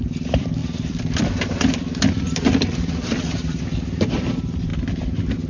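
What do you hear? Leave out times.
A small engine runs steadily underneath with a low droning hum.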